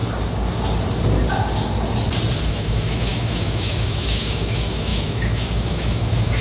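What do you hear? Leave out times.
Steady rushing of running water, with a low hum underneath.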